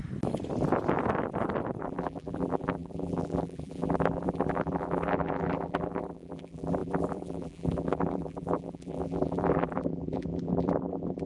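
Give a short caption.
Wind buffeting the microphone.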